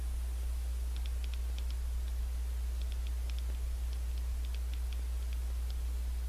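Quick, irregular light clicks of typing on a smartphone touchscreen, in two runs from about half a second in until near the end, over a steady low hum.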